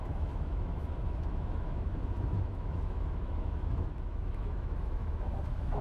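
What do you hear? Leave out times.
Car cabin noise at highway speed.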